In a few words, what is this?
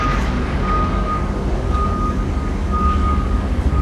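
reversing alarm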